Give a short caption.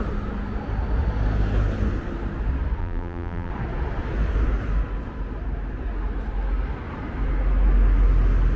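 Road traffic on a town street: cars passing.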